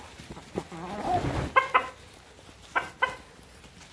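Chickens clucking in their coop: a soft, wavering call about a second in, then two pairs of short, sharp clucks.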